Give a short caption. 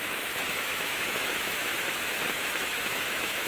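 Steady hiss of water, with no clear rhythm.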